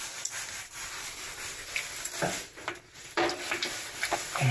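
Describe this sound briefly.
Knife cutting raw tuna on a concrete washboard: faint scraping, with scattered clicks and knocks.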